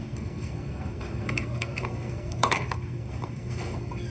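Light clicks and rustling as newborn kittens crawl and jostle, with a louder click about two and a half seconds in, over a steady low hum. Near the end a kitten gives faint, thin, high mews.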